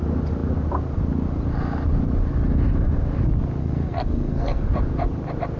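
A steady low rumble with a run of light, evenly spaced clicks, about three a second, starting a little past the middle.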